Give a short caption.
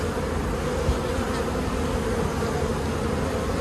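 Honey bees humming steadily from an opened top bar hive, a faint, even colony buzz.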